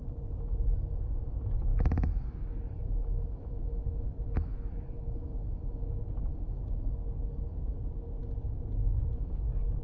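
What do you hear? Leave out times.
Amtrak passenger train running along the track, heard from inside the car: a steady low rumble with a faint constant hum, broken by a few sharp knocks.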